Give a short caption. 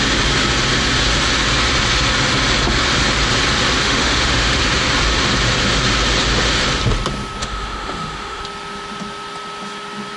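Steady rushing, whirring noise from electrically powered equipment in the cabin of a Beechcraft Bonanza G36 with its electrical system on before engine start.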